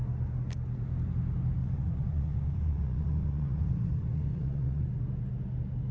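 A steady, low mechanical hum, like a motor or engine running, with one sharp click about half a second in.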